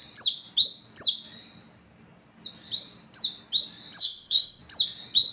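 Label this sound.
sunbird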